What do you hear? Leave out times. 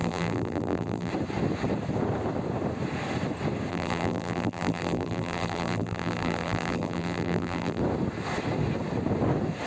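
Steady rush of wind and rolling noise from a moving diesel-hauled passenger train, heard from an open coach doorway with wind buffeting the microphone.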